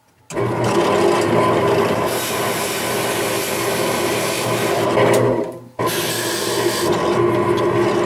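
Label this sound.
power tools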